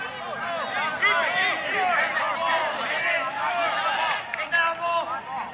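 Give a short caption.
Several people shouting and talking over each other at once, players and coaches arguing across a sports field with no one voice standing out.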